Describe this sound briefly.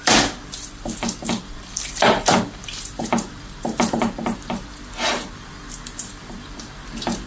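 Hands mixing and squeezing wet minced chicken with chopped prunes on a plate.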